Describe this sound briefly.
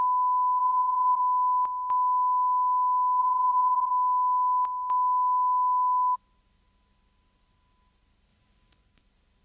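Line-up test tones.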